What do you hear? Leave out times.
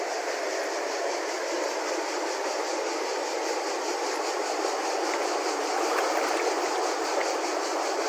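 Wide, fast-flowing river rushing steadily over a shallow riffle and around rocks, with white water breaking at the surface.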